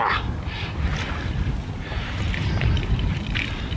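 Low, steady rumble of wind buffeting the microphone outdoors, with a few faint ticks.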